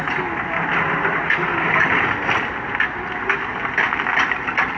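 Sumitomo SH130LF hydraulic excavator running steadily while its bucket digs into rocky gravel, with sharp clacks of stone on steel about two seconds in and again several times near the end.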